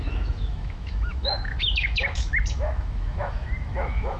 The nightingale's perspective, The Wet Triangle, Brehmestraße, Berlin, Germany - The nightingale's perspective
Recorded from an audio stream left overnight at this location. The mics were hidden in a thick bramble bush. The recording starts as a nice morning atmosphere with distance bell. A lesser whitethroat and blackbird are singing. The nightingale is sings very close by (would not happen if the recordist was personally present). It seems as if we are listening from his perspective. Around 7min30 dogs and (human) dog walkers pass by chatting. Again I get the rather odd impression that I'm hearing what the nightingale is hearing. He does pause slightly, maybe just checking, before singing again.
Deutschland